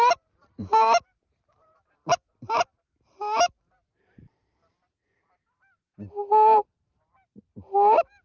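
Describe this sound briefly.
Canada geese honking.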